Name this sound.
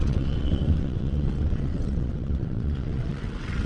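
road traffic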